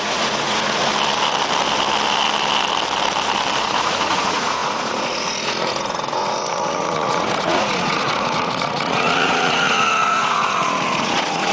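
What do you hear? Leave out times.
Several small two-stroke scooter engines running and revving up and down as a group of vintage scooters rides along.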